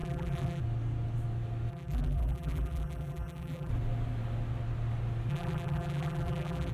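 Busan Metro 2000 series subway car running, heard from inside the car: a steady low rumble with faint steady tones above it, and a brief hiss about two seconds in.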